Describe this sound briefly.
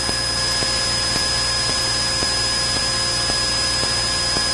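Steady in-flight cockpit noise of a Cessna 172N, an even hiss with a faint high, steady whine and a few lower steady tones, unchanging throughout.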